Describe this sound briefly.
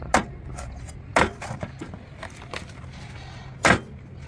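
A large knife chopping into a young coconut: about eight sharp strikes at uneven intervals, over a steady low hum.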